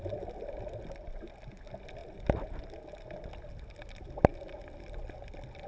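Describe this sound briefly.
Underwater ambience picked up by a GoPro inside its waterproof housing: a steady muffled wash of water moving over a rocky reef. Several sharp clicks stand out here and there.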